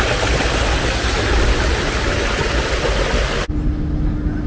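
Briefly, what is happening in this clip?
Water running steadily down a narrow ditch beside a concrete edge, an even rushing trickle.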